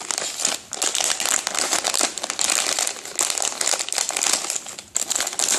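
Thin clear plastic bag crinkling as hands open it and pull a small servo out, an irregular, high-pitched rustle with a short lull about four and a half seconds in.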